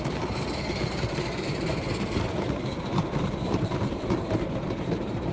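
Live-steam Mamod-based 0-6-0 model tank locomotive running under steam along the track, a steady fast rattle of exhaust beats and running gear. The sound cuts off suddenly near the end.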